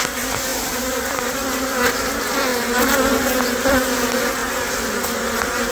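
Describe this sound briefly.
A swarm of Korean native honeybees (Asian honeybee, Apis cerana) buzzing in a steady low hum as the swarm settles into its cluster.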